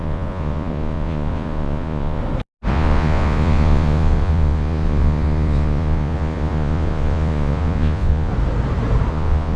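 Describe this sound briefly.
Steady wind and road rumble on a moving action camera during a bicycle ride.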